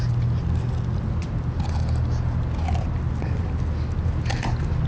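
Rottweiler puppy chewing and biting a piece of red food, with scattered small crunches and one sharp click about four and a half seconds in, over a steady low hum.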